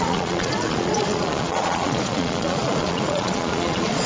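Steady sizzling of skewers deep-frying in hot oil, with faint chatter and a few small clicks of tableware.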